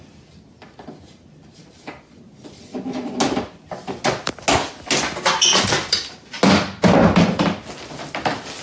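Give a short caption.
Hockey stick shooting rubber pucks, one shot after another: a long string of sharp clacks and thuds from stick on puck and pucks striking hard surfaces, with a few much louder knocks among them.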